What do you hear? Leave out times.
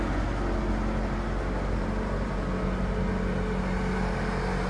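1993 Chevrolet Corvette's V8 engine idling steadily, a low even rumble.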